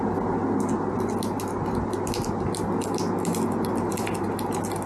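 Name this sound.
fishing reel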